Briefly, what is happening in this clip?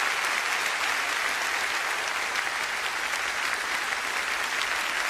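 Sustained applause from a large audience, a dense steady clapping that holds at an even level throughout.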